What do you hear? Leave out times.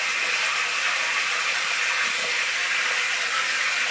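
Water running in a large aquarium, a steady hiss with no breaks.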